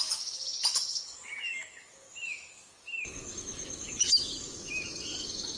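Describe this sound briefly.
Several birds chirping and calling in short, repeated phrases, with a few sharp clicks among them.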